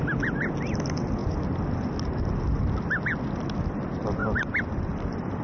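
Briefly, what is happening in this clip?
Canada goose goslings peeping.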